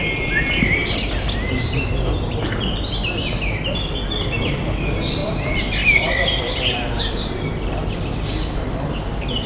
Maribor, Mariborski Otok - swimming bath
the bath is still closed at end of may, which means it's open for promenades. no water in the bassins, which adds a slight reverb to the whole place, at whitsunday afternoon.
(SD702, AT BP4025)